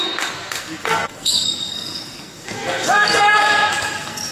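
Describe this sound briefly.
Basketball game in a gym: the ball bouncing on the hardwood court.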